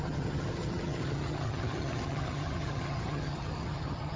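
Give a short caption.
Outdoor night ambience: insects chirping and trilling steadily at a high pitch over a low, steady rumble.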